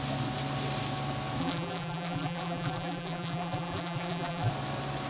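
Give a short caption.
An electric smokeless indoor grill running: a steady hum with thin whining tones from its fan, over an even hiss of seafood and vegetables sizzling on the grill plate.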